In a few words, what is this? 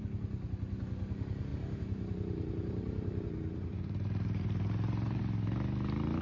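ATV engine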